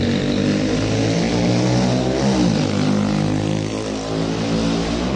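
A motor vehicle's engine running close by, its pitch dipping and rising again about halfway through.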